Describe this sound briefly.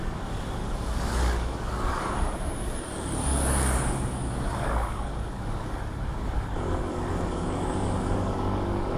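Bus engine running under way with steady road and traffic noise.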